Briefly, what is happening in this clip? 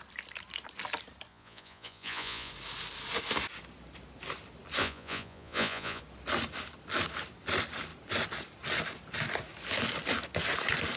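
Hands squeezing and poking slime in bowls: irregular wet squelches with sharp clicking and crackling pops.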